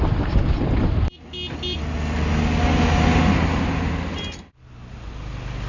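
Yamaha motorcycle engine running with wind and road noise, heard from the rider's camera, in short clips joined by abrupt cuts about a second in and again near the end. A few brief high-pitched tones sound in the middle clip.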